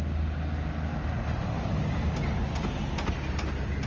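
Engine idling with a steady low hum. A run of sharp clicks or taps over the last two seconds.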